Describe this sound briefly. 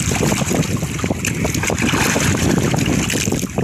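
Wind rushing across the microphone over choppy sea waves washing against a small outrigger boat.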